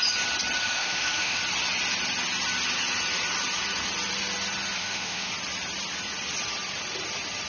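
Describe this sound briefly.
Double-end edge banding machine running steadily: a continuous machine noise with a steady motor hum underneath.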